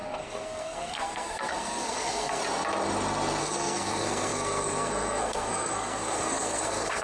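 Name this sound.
power drill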